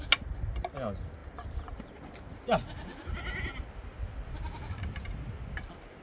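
Goats bleating a few short times: one call about a second in, another near the middle, then a wavering one just after. There are a few sharp knocks and a steady low rumble underneath.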